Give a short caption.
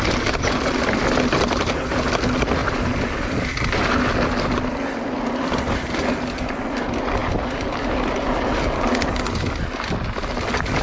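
Mountain bike riding over a dirt and gravel track: steady tyre and bike noise with occasional knocks, and wind on the camera's microphone.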